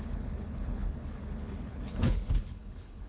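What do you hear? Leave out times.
Steady low rumble of a car's engine and tyres heard from inside the cabin while driving.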